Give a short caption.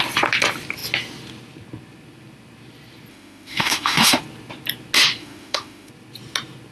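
Pages of a printed magazine-style report being riffled and handled.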